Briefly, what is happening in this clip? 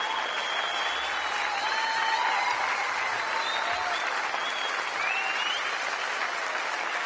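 Concert audience applauding, with scattered shouted cheers and whistles through the clapping.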